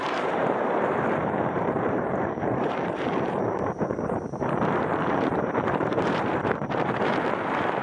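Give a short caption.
Wind rushing over the camera's microphone as a paraglider flies.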